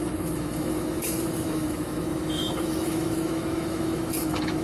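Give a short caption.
JCB 3DX backhoe loader's diesel engine running steadily under hydraulic load as the backhoe works, a constant hum with a strong low tone. Several short sharp knocks stand out over it.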